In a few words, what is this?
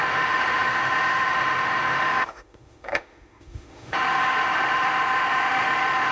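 milling machine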